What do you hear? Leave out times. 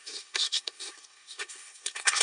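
Light, scattered clicks, taps and rustles of hand tools being handled: a pulley installer tool fitted onto a power steering pump's shaft and an adjustable wrench set on its nut, with small metal clinks.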